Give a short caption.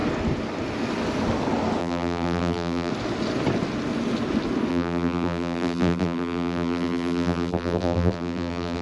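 Steady wind rumble on the microphone of a camera on a moving electric bike, over road noise from riding in traffic.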